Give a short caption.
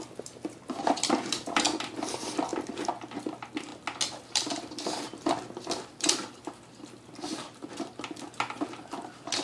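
Small dog eating wet food out of an Aikiou Junior slow-feeder bowl: irregular clicks and knocks of muzzle and teeth against the hard plastic lid and compartments.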